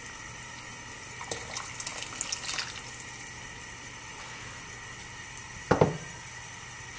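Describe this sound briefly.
Chicken soup simmering in a pot with a steady hiss while cornstarch slurry is stirred in with a silicone spatula.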